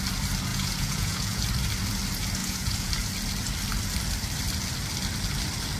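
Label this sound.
water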